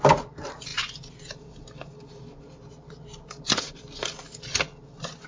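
Cardboard packaging and paper inserts being handled and set down on a countertop: a string of short, sharp taps, scrapes and rustles.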